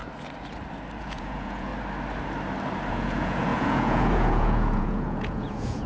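A car passing by on the road, its tyre and engine noise building slowly to a peak a little past the middle and then fading away.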